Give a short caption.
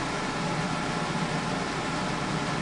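Steady room noise: an even hum and hiss of ventilation, unchanging throughout.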